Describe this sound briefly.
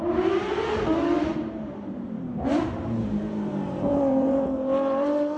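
Porsche 992 GT3 RS's naturally aspirated flat-six, through an R1 Motorsport RSR exhaust, accelerating hard again and again. The revs climb and drop sharply at each upshift, with short sharp cracks at several of the shifts.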